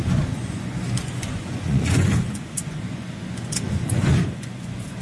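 Road and wind noise of a vehicle travelling at highway speed, heard from inside it as a continuous low rumble that swells louder twice, about one and a half and three and a half seconds in.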